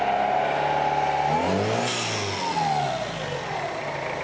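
Toyota Hilux Surf's four-cylinder turbo-diesel held at high revs, then let go about one and a half seconds in. The revs fall back toward idle, with a short rush of air as the throttle shuts. There is no blow-off valve, so the boost blows back out through the turbo's compressor inlet.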